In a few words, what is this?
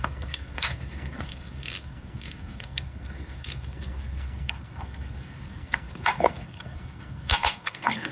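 power tool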